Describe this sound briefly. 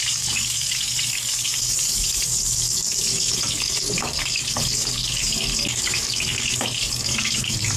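Meatballs sizzling steadily as they fry in hot oil in a wok, with a few soft knocks now and then.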